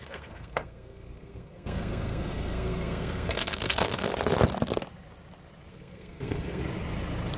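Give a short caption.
A car tyre rolling slowly over objects on brick paving, crushing and cracking them: tin toy-car boxes, tinsel garland and small hollow white objects. Sudden loud cracks and crunches come in clusters several times, between stretches of low tyre and engine rumble.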